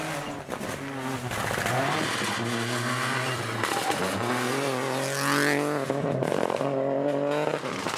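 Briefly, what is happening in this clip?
Rally car engines revving hard and falling back through gear changes as the cars brake and accelerate through tight bends, one car after another.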